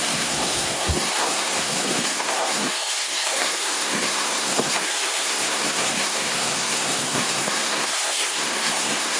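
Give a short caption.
Waterfall: a steady, loud rush of falling water.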